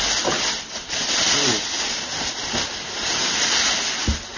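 Plastic wrapping and tissue paper crinkling and rustling as a packed item is handled and unwrapped inside a cardboard box, louder in surges, with a soft bump near the end.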